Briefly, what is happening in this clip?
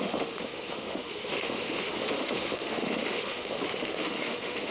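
Bicycle tyres rolling over wet, muddy cobblestones and dirt in light rain: a steady crackling hiss with many small irregular clicks and rattles from the rough surface.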